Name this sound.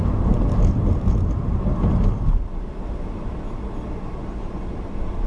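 car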